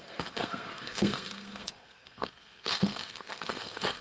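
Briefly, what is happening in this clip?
Footsteps crunching and rustling through dry fallen leaves and grass, with a few sharp knocks in between.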